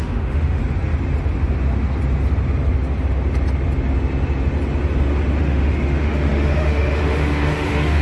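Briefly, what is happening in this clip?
Steady engine and road rumble of a moving vehicle, heard from inside its cabin while it drives along a paved road. The engine note shifts a little at times.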